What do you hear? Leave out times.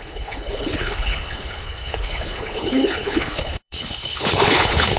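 Steady chorus of night insects, crickets among them, a continuous high-pitched drone over a low rumble.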